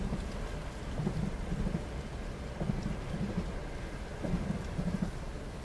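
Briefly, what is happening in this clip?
Passenger train running on jointed rail.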